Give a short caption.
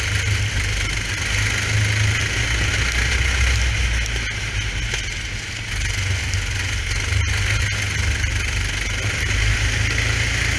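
Racing kart engine running at speed, heard from a camera mounted on the kart, with a heavy low rumble underneath and small dips in level as the driver lifts and accelerates again.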